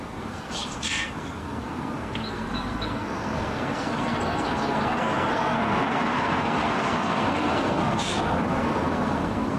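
Birds calling: three short, harsh calls, about a second in and twice near the end, with a few faint chirps between. A broad rushing noise swells in the middle and fades again.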